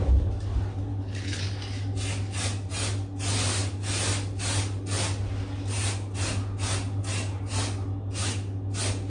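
Aerosol spray paint can spraying in short repeated bursts of hiss, about two a second, starting about a second in, with one longer spray around three and a half seconds in.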